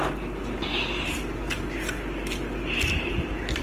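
Salt and pepper shakers handled and shaken over a bowl: a sharp click near the start, then faint ticks and two short rattles of seasoning.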